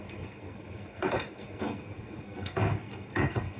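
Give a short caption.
Plastic clicks and knocks from hands fitting a new belt onto the print carriage of a Canon G3060 ink tank printer.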